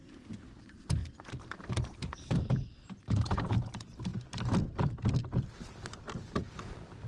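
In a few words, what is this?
kayak pedal drive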